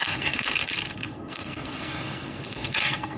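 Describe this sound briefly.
Paper sheet rustling and sliding on a tabletop as a polymer clay slab is turned on it.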